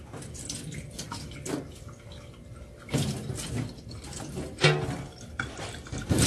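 Water splashing and dripping in a sink as a wet kitten is rinsed by hand, in uneven surges with a few louder splashes.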